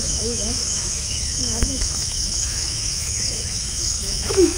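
Steady, high-pitched insect chorus, with faint voices in the distance.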